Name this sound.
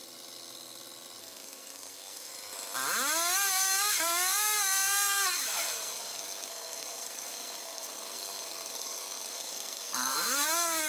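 chainsaw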